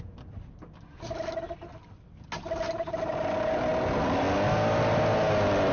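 Small outboard motor starting: a brief burst about a second in, then it runs from about two seconds in, its revs rising and falling.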